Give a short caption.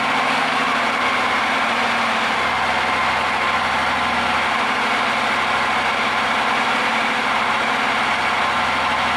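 Honda NC750X's parallel-twin engine idling steadily.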